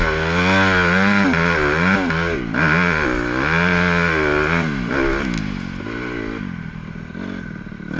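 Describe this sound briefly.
Motocross bike engine ridden hard, heard from on the bike, its revs rising and falling over and over in quick sweeps as the throttle is worked.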